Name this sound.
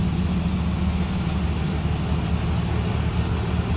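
car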